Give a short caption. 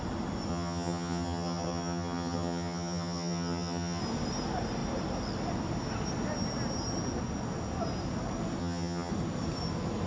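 DJI F450 quadcopter in flight, fitted with more powerful replacement motors: a steady buzz from its brushless motors and propellers, with a faint wavering whine and a constant high-pitched tone over it.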